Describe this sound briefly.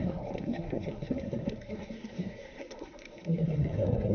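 Underwater sound picked up by a diver's camera: water bubbling and gurgling, typical of a scuba diver's exhaled bubbles.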